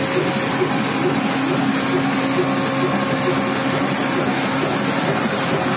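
Ruston Hornsby stationary diesel engine running steadily while driving a stone flour mill (atta chakki), a loud continuous mechanical din with a steady hum and a regular beat about twice a second.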